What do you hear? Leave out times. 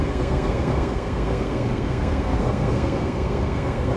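Running noise of a Toei 5300 series subway train with Mitsubishi GTO-VVVF traction equipment, heard on board: a steady rumble of wheels on rail with faint steady motor tones.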